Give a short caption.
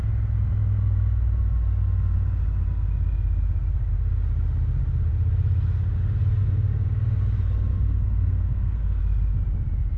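Motorcycle riding along at steady road speed, heard from a microphone on the bike: a steady low rumble of engine and road, with the engine note drifting slightly up and down as the speed changes.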